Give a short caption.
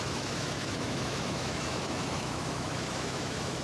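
Gulf of Mexico surf breaking and washing up the beach, a steady rushing noise.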